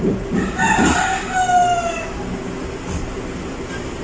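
A rooster crowing once, starting about a second in: a call of about a second and a half with a drawn-out falling note at the end.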